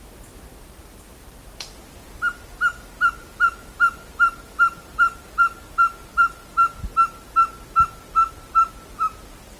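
Ferruginous pygmy-owl calling: a long, even series of about eighteen whistled hoots, some two and a half a second, starting about two seconds in.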